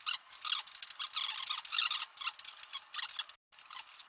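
Chain-type exhaust pipe cutter worked back and forth around an exhaust pipe, its cutting wheels scoring the metal with a fast, irregular run of short metallic scrapes and clicks. The sound cuts out briefly about three and a half seconds in.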